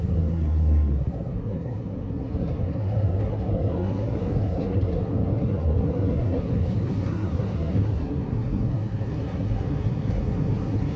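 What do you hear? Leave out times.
Cabin sound of a NefAZ 5299 city bus pulling away from a stop.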